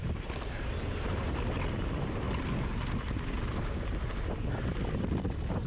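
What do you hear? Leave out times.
Wind noise on an action camera's microphone as a Yeti SB150 enduro mountain bike descends a dirt and gravel trail at speed, with tyre rumble and frequent small knocks and rattles from the bike over the bumps.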